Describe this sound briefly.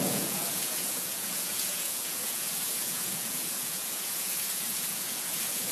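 Heavy thunderstorm rain falling steadily.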